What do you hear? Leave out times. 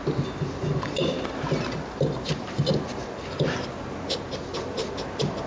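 Rear brake drum of a VAZ-2110 being pushed by hand over the hub and brake shoes: a string of short metallic knocks and scrapes.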